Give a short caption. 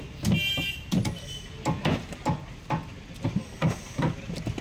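A heavy knife chopping through a parrotfish and scraping off its scales on a wooden block.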